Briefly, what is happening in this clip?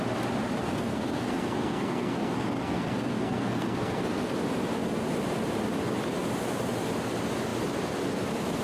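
Steady, loud rush of a waterfall and fast-flowing river water, even and unbroken.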